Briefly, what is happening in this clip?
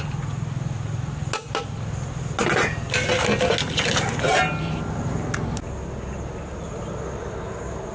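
Metal pot and utensils clinking and clattering in several short bursts of handling, over a steady high drone of insects.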